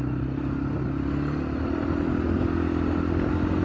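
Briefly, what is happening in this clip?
ATV engine running at speed, its note stepping up and down several times with the throttle, heard from on board the moving quad.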